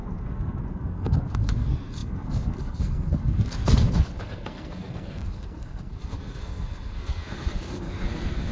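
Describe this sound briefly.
Wind buffeting the microphone, with water lapping at the shore rocks.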